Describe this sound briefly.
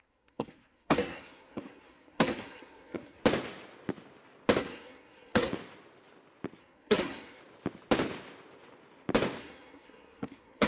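A 25-shot, 30 mm fireworks cake firing its shells one after another.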